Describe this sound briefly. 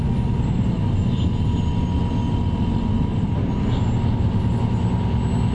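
Onboard sound of a 2014 Mercedes-Benz Citaro C2 K city bus, its OM936 six-cylinder diesel running with a steady low hum, with scattered rattles and knocks from the body.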